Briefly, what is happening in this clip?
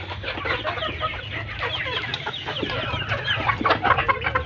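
A flock of laying hens clucking continuously as they crowd a steel bowl of food, with many short clicks of beaks pecking against the bowl.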